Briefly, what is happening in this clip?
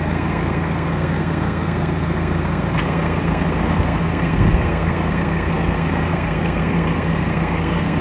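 An engine running steadily with a low, even hum.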